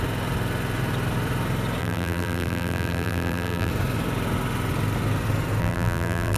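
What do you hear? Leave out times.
Engine of a miniature-railway 2-6-2 petrol-hydraulic locomotive running steadily under way, heard from inside its cab.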